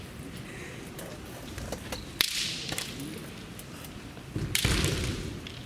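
Bamboo shinai tapping and clacking against each other as two kendo fighters probe for an opening, with one sharp crack a little before halfway. Near the end comes a longer, louder burst of noise as they close in and clash.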